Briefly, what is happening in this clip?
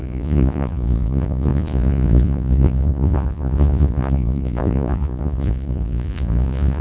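Hoofbeats of a Thoroughbred horse on a leaf-strewn dirt trail with heavy wind buffeting on the microphone.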